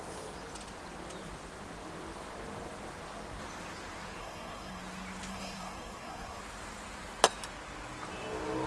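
A croquet mallet strikes a ball once, a single sharp crack about seven and a half seconds in, over a faint steady outdoor background.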